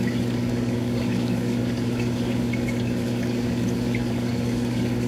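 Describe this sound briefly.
Aquarium pump running with a steady electric hum over water trickling and pouring, with scattered faint ticks.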